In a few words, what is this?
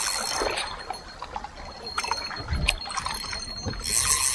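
waves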